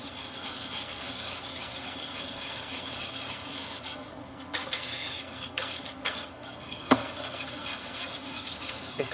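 Wire whisk scraping steadily around a steel sauté pan as butter is whisked into a beurre rouge (red wine butter sauce) to emulsify it, over a low steady hum. One sharp clink stands out about three-quarters of the way through.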